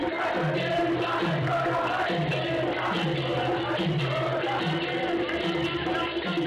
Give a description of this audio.
The high point of the Sunday programme at the Hare Krishna Pretoria temple in South Africa.